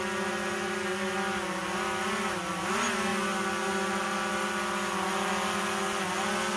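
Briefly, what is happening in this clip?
Quadcopter drone's propellers buzzing steadily as it hovers, with a few brief dips in pitch as the motors adjust.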